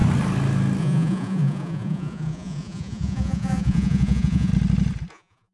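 Motorcycle engine running hard, easing off, then revving up again before cutting off abruptly about four and a half seconds in.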